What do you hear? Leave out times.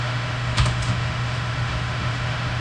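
Typing on a computer keyboard.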